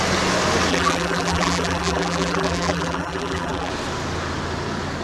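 Steady rushing noise with the low hum of an idling van engine, which drops away about two and a half seconds in.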